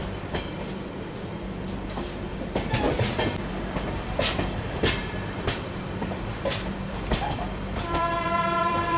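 A passenger express train running at speed, heard from an open coach doorway: a steady rumble with sharp wheel clicks over rail joints and points. About eight seconds in, a train horn starts and holds a steady note.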